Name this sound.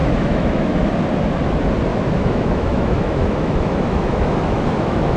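ocean surf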